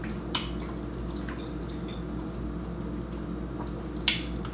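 Close-miked eating sounds: a person chewing with a few sharp, wet mouth clicks and smacks, the loudest about four seconds in.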